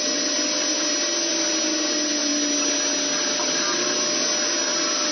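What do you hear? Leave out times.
Creality Ender 3 FDM 3D printer running a print: a steady whir from its cooling fans with the stepper motors whining and sliding in pitch as the print head and bed move.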